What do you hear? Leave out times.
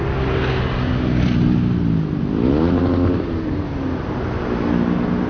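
Road traffic.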